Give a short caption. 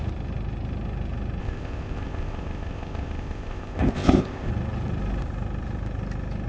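Steady engine and road rumble of a moving car, heard from inside the cabin.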